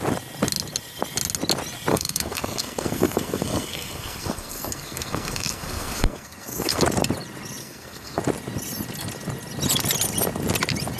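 Plywood speaker-box panels being handled and set together: irregular knocks, taps and scraping of wood against wood and the floor, with one sharp click about six seconds in.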